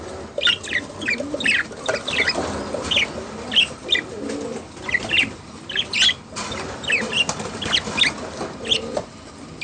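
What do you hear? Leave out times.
A flock of budgerigars chattering: dense, rapid chirps and warbles overlapping with no pause, the lively calling of budgies in breeding condition.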